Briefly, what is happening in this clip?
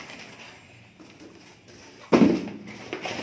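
Cardboard packaging being torn and handled: rustling and scraping, with several thumps of a boxed product knocking against and dropping into a cardboard carton.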